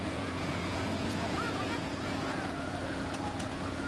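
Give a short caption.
Steady, loud low drone of fairground machinery running.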